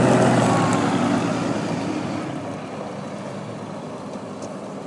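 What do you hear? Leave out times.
A diesel city bus drives off over gravel.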